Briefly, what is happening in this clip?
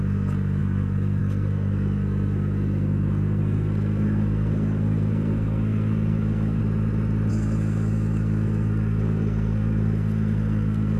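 Motorcycle engine running at a steady cruise.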